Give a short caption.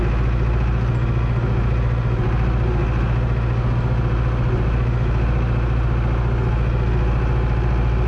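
Zetor 7245 tractor's four-cylinder diesel engine running, heard from inside the cab while the tractor drives across a muddy field.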